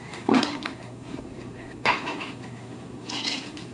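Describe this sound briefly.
A few sharp knocks on a plastic high chair tray.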